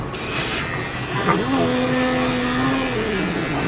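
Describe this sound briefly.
Small battery-powered pet clipper buzzing steadily as it trims the fur between a cat's paw pads.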